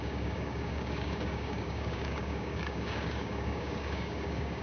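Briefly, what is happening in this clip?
Caterpillar C13 ACERT diesel engine of a NABI 40-SFW transit bus running with a steady low drone, heard from inside the bus.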